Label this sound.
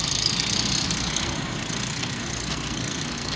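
small engine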